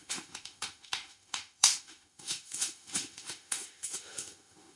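Irregular small metallic clicks and taps, with one sharper click about two seconds in, as a bolt and washer are handled and started by hand in the steel mounting bracket of a weight-bench seat.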